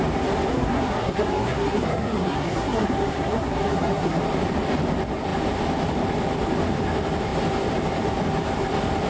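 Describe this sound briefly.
Diesel-electric locomotive running along the line, heard from the cab: steady engine and wheel-on-rail noise with a constant hum.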